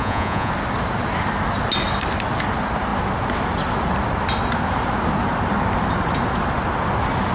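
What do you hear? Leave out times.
Steady high-pitched chorus of insects, with a few faint ticks.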